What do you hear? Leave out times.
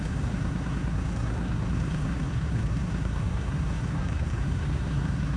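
A locomotive's steady low engine hum, holding a few fixed tones.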